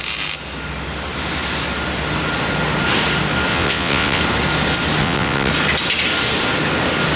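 Steady metal-shop machinery noise with a low hum, and a few sharp metal clinks in the second half as steel parts are handled in a clamping fixture.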